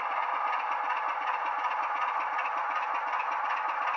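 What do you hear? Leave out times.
Model diesel locomotive's sound decoder playing a Legomanbiffo diesel engine sound through its small onboard speaker, running steadily.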